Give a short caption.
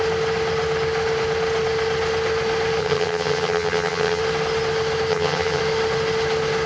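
Claas Lexion 760 combine harvester running steadily under load while harvesting rice: a continuous machinery drone with a strong, even hum held throughout.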